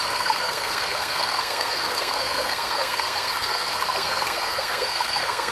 Zhonggua Rd., Puli Township - In the morning
Birds call, Cicadas cries, In the stream shore
Zoom H2n MS+XY